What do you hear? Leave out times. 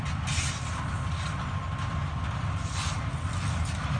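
Loaded steel wagons of a heavy freight train rolling past, a steady low rumble with a few knocks.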